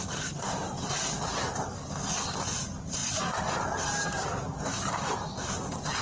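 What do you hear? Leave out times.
Chunks of dry red dirt crushed and crumbled by hand in a plastic tub: a steady run of gritty crackles and crunches as lumps break and powder sifts down.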